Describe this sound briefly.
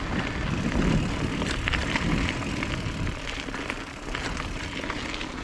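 Mountain bike riding over a loose gravel and dirt track: tyres crunching and rattling over stones, with a steady low rumble of wind on the microphone.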